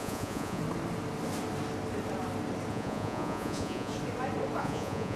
Baltijaam market refrigerators, Tallinn
refrigerator noises in the baltijaam market
Tallinn, Estonia, 19 April 2011